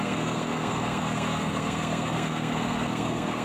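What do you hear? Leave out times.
Swaraj tractor's diesel engine running steadily under load, driving a kutti machine that chops straw and blows it out of its chute. A continuous, even drone with a regular low pulse.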